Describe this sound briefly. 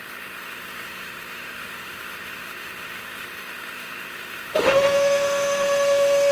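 Small DC motors of a homemade toy borewell rig running: a steady low hum.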